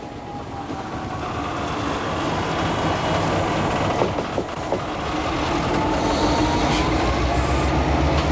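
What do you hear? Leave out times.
Soo Line diesel-electric locomotive's engine running.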